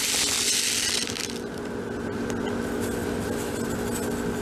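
Rustling and crinkling of chia seeds being scooped with a metal spoon from their package, ending in a click about one and a half seconds in. After that, a steady low hum.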